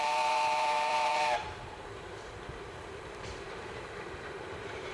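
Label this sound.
steam whistle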